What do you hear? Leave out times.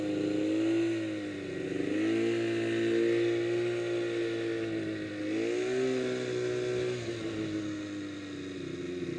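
Arctic Cat M1000 snowmobile's two-stroke twin engine revving up and down over and over as it ploughs through deep powder.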